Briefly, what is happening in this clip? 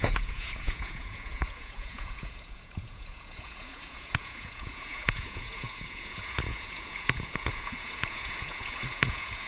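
Water lapping and gurgling against the hull of a small pedal boat on the move, a steady wash with scattered clicks and knocks.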